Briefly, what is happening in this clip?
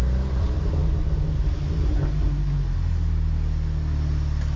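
Catless Audi S3's turbocharged four-cylinder exhaust heard from inside the cabin, revving up and falling back several times.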